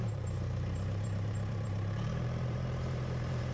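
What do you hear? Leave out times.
Case 450C crawler dozer's diesel engine running steadily as the machine moves.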